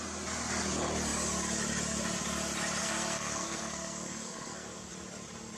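A motor vehicle's engine running as it passes by: it swells to its loudest about a second in, then slowly fades away.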